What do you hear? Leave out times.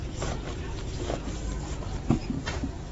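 Hands digging into and crumbling dry garden soil: faint scratchy crunching and scraping.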